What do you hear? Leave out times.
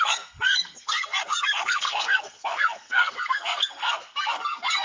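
Several dogs barking and yapping rapidly without a break, baying a cornered tegu lizard.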